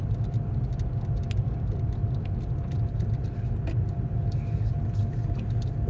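Steady low rumble of a moving vehicle heard from inside the cab, tyres and engine on a paved road, with a faint steady whine and light scattered ticks of interior rattles.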